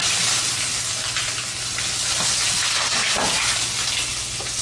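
Chicken thighs searing in canola oil in a hot frying pan: a steady sizzle, with a few light clicks and one sharper knock about three and a half seconds in.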